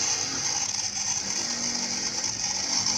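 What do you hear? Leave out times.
A bench grinder fitted with a wire brush wheel runs steadily while dismantled Honda CD70 crankshaft parts are pressed against it to scrub off dirt. It makes a constant high scratching sound over the motor's hum.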